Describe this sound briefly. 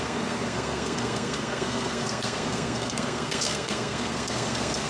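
Kitchen work over a steady hum.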